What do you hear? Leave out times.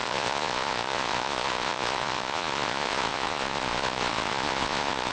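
Ocean surf breaking and washing over a rocky shoreline as a steady loud hiss.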